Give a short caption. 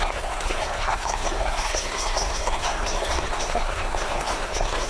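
River water flowing and trickling, a steady, even rush.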